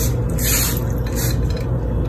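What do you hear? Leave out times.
Yorkshire terriers eating soft blended food from one bowl.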